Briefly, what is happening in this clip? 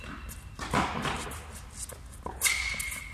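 Tennis rally in an indoor hall.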